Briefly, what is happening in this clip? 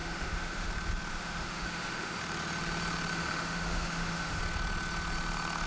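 Large-scale Vario Huey radio-controlled model helicopter spooling up on the ground.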